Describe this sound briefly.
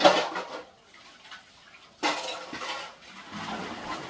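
Household containers and utensils clattering as they are moved about.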